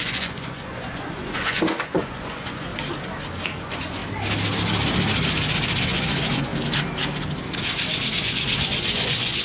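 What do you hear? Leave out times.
Steel axe blade clamped in a vise being hand-sanded, with rapid back-and-forth rubbing strokes making a steady hiss.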